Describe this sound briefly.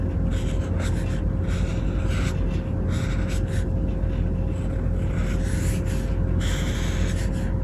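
Marker pen strokes scratching across sketchbook paper, in short irregular strokes, over a steady low hum.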